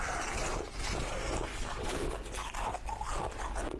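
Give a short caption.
Mouthfuls of soft crushed ice being chewed: dense, irregular crunching throughout, with a metal spoon scooping and scraping through the heap of ice.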